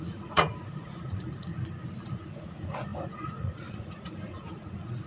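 A metal spoon clicking and scraping faintly against a metal pot as thick kheer is stirred, with one sharper click about half a second in.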